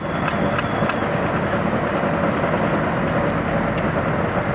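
Old-fashioned circular sawmill running: the large saw blade spinning on its belt-driven mandrel, with a steady mechanical din from the drive and a few light knocks in the first second. No cut is being made.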